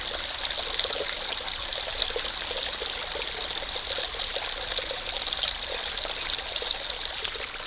中路坑溪溼地, Puli Township - water streams
The sound of water streams, Bird calls